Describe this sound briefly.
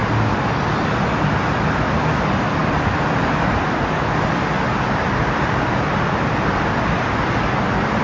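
Steady city traffic noise.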